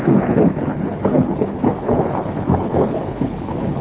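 Loud, continuous low rumbling with many short crackles through it, and no voice or clear tune.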